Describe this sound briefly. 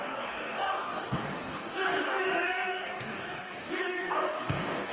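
Futsal ball being kicked and bouncing on a sports-hall floor, a few sharp thuds, under voices of players and spectators echoing in the large hall.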